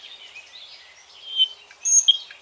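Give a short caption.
Common nightingale singing: about five phrases with short pauses between them. Each phrase mixes sharp varied notes, fast trills of one repeated note and harsh buzzy rattles.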